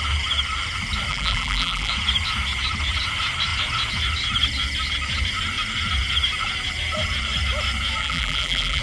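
Chorus of many frogs calling together, overlapping rapid pulsing trills, with a low steady rumble underneath.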